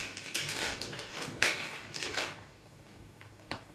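Paper-and-foil chocolate bar wrapper crinkling and rustling as it is handled, with a sharp crackle about one and a half seconds in. After that it goes much quieter, with only a few faint ticks.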